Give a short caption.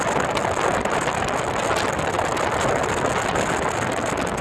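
Steady rushing noise of 4x4 vehicles driving and wind on the microphone, unbroken throughout with no clear engine note.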